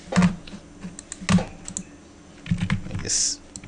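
Computer keyboard and mouse clicks while working at a desk: a few sharp clicks, the two loudest about half a second and one and a half seconds in, with fainter ticks between.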